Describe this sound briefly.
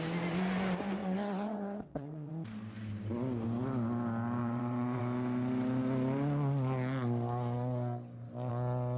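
Rally cars on a gravel special stage, one after another, engines revving hard at full throttle and falling away on lifts and gear changes. Loose gravel sprays from the tyres as they slide past.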